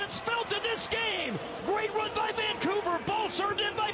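Many voices shouting and cheering over one another in a stadium, with scattered claps and thumps, in celebration of a goal.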